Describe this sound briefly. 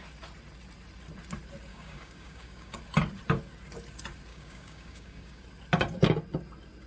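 Wooden chopsticks clicking and scraping against a glass mixing bowl as shredded cabbage is stirred into beaten egg.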